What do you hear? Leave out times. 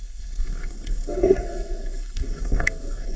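Sea water sloshing and splashing as a diver wades in shallow water, with a steady high hum.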